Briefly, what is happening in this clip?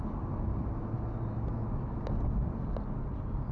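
Car driving, heard from inside the cabin: a steady low rumble of road and engine noise, with a few short thumps.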